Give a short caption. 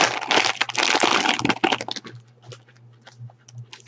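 Plastic wrappers of trading-card packs crinkling and tearing as a pack is pulled open.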